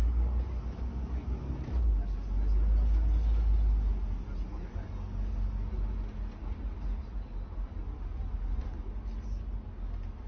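Double-decker bus heard from the upper deck: a steady low engine and road rumble as it drives in traffic, heaviest about two to four seconds in and then easing a little.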